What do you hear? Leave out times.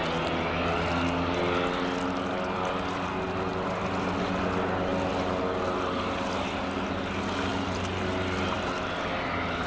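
DHC-3 Turbo Otter floatplane's turboprop engine and propeller running at low taxi power while it turns on the water: a steady drone whose pitch wavers slightly.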